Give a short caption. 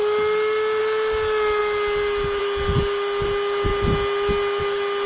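Handheld rotary tool spinning up to a steady high whine while its small bit grinds against a metal boat fitting, with scraping contact noise and the pitch sagging slightly now and then under load.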